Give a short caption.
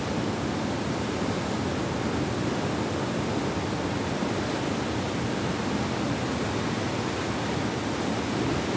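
Sea surf breaking and washing over a sandy shore.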